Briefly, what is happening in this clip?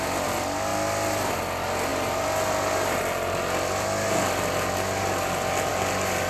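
Honda GX35 four-stroke brush cutter engine running steadily while cutting grass, its pitch wavering slightly up and down as the load changes.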